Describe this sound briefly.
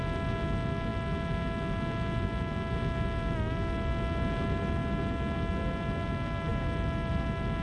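Parrot Disco's electric pusher motor and propeller whining steadily at a high pitch over heavy wind rush, heard from aboard the aircraft.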